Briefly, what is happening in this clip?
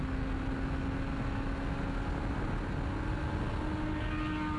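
Onboard sound of a Kawasaki Z900's inline-four engine pulling hard from low revs.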